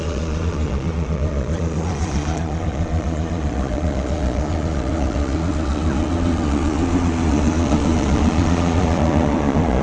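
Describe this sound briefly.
Diesel locomotive engine running as it approaches, a low throbbing drone that grows steadily louder.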